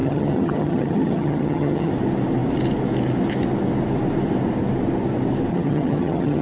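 Steady low background hum and rumble, with one small click about half a second in and a few faint light ticks around two and a half seconds in.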